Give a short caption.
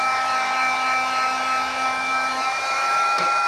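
Small handheld corded power tool running at a steady high whine as it cuts into a small block of hardwood.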